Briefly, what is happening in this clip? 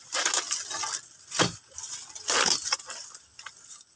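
Long-handled harvesting chisel chopping at the frond and fruit-bunch stalks of a young oil palm.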